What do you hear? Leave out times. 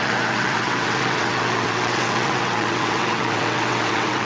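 A car engine running with a steady note.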